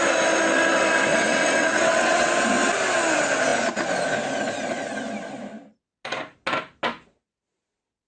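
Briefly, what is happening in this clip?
Drill press running and boring a hole through a plywood disc, the motor's pitch wavering under load.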